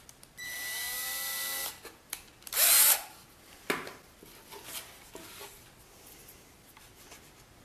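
Cordless drill spinning up and running steadily for just over a second, twisting a short length of nylon tubing into a tight hole in a pine board. A brief loud rasp follows about three seconds in, then a few light knocks.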